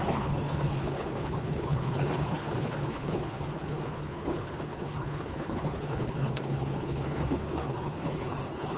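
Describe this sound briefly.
Heavy rain on a car's roof and windows, heard from inside the moving car over the steady low hum of the engine and tyres on the wet road.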